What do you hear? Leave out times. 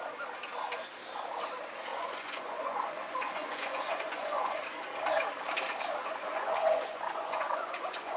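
Rock pigeons pecking grain off a concrete ledge: many quick, irregular ticks over a busy murmur, sped up to double speed.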